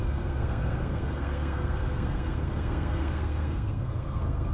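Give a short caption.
Motorcycle engine running steadily while riding up a rough mountain road, with a constant low rumble.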